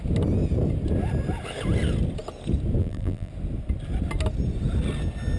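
Wind buffeting the microphone in loud, gusty rumbles. Under it, a faint thin whine and a few clicks from the Axial Wraith radio-controlled rock crawler's 27-turn brushed motor and drivetrain as it crawls over rock.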